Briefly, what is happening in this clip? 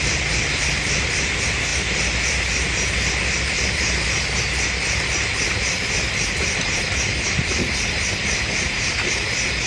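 Night insects, crickets among them, chirring without a break: a steady high-pitched trill with a fast, even pulse.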